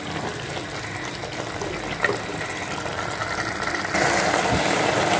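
Minced meat and peas frying in oil in a clay handi: a soft steady sizzle, with one light tap about two seconds in, getting louder about four seconds in.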